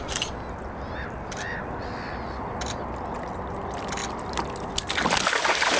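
Heavy splashing in water starting about five seconds in, as a large grass carp thrashes at the lake's edge, over a steady low rumble. A few short bird calls about a second in.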